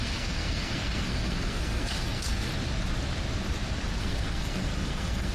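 Steady hiss of rain on wet city pavement over a low rumble of distant road traffic. Two faint ticks come about one and a half seconds in.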